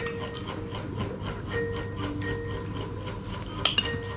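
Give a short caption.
Eating sounds at a table: metal spoons clicking and scraping on plates, over a steady low hum.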